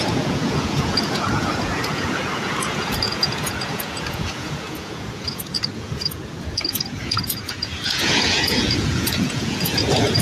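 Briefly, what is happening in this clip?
Handling and walking noise from a phone carried along a path and boardwalk.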